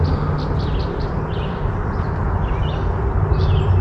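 Outdoor wildlife ambience: short high chirps repeat about four times a second at first, then come singly now and then, over a steady low background rush.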